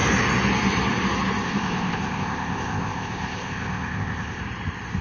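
A pickup truck driving away after passing close by; its engine and tyre noise fades steadily.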